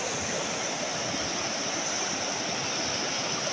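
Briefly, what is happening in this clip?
Fast-flowing river rushing steadily over the shallows, a constant hiss of churning water.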